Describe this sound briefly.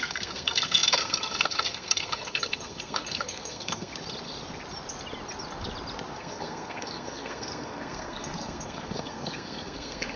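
Egg going into a small frying pan of hot olive oil and frying.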